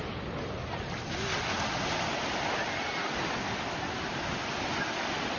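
Small sea waves breaking in the shallows and washing up the sand, a steady rush of surf that grows a little louder about a second in.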